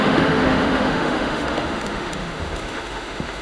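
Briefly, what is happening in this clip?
Toyota 4x4 driving slowly over loose rock. Scattered crackles of stones under the tyres come first.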